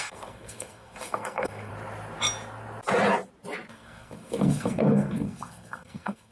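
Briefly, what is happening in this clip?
Screwdriver backing a rusty slotted screw out of the steel mounting plate on an old wooden stool seat: irregular scrapes and creaks as the screw turns.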